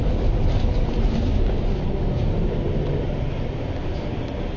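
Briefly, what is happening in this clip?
Interior of a city bus, probably a double-decker.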